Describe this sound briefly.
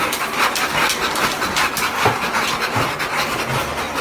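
Several pit bull-type dogs panting hard together in a steady breathy chorus, with many short sharp clicks scattered throughout.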